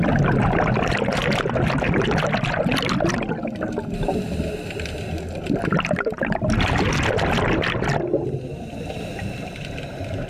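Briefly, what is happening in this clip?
Scuba regulator breathing heard underwater.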